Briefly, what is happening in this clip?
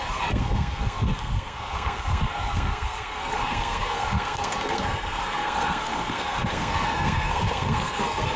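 Electric mountain bike climbing a rough, stony trail.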